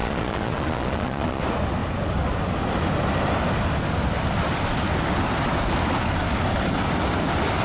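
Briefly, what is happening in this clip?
Ocean surf washing onto a beach, a continuous rush of waves that swells and eases, with wind buffeting the microphone.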